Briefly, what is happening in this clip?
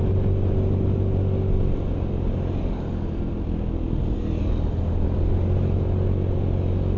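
A carburetted Honda Beat scooter's engine running steadily while riding, with road and wind noise.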